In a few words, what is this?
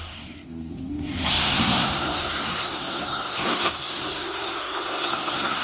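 pruning chainsaw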